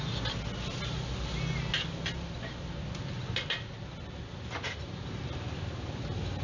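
Metal spatula striking and scraping a wok while mixed fried noodles and vegetables are stir-fried over a gas burner. There are several sharp clangs, two of them in quick succession near the middle, over a steady low rumble.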